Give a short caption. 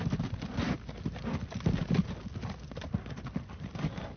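A horse-drawn wooden wagon rolling along: hooves clip-clopping over a steady low rumble of the wheels, with constant irregular knocks and rattles.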